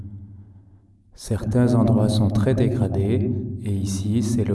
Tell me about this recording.
Into the underground mine, I found a tube going to the surface, passing through 80 meters of hard ground. I made a phone call to the Radio Aporee auditors, with an inane hope to be heard. Of course the tube transforms the voice and above all, the very strong lack of oxygen makes me speak with a curious deformed accent ! Was it really a good idea ? Not sure !